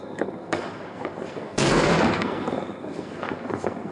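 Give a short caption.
Fireworks going off.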